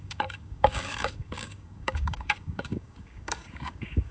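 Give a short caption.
Knife blade scraping chopped food off a round wooden board into a metal pot: a series of short scrapes with light knocks of the blade on the board and pot rim.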